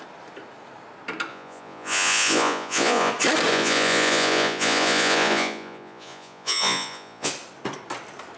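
Pneumatic impact wrench running down a 17 mm nut in bursts: a short burst about one and a half seconds in, a longer run of about three seconds, then two short blips near the end.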